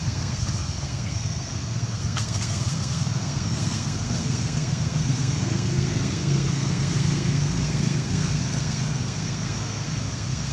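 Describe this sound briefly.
Steady low rumble and hum with an even high-pitched hiss over it and a few faint clicks.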